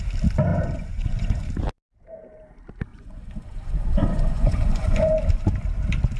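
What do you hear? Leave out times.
Muffled underwater sound picked up by a camera in the sea: a heavy low rumble of moving water and bubbling.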